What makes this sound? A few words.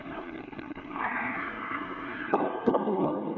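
bobcat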